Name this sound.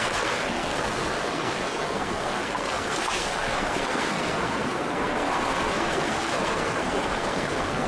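ocean waves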